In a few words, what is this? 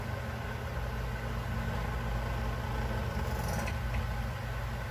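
motor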